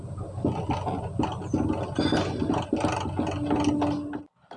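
Light clicking, scraping and rattling of metal as the brass movement of an old wall clock is handled and its mounting screws are undone. The sound cuts off suddenly shortly before the end.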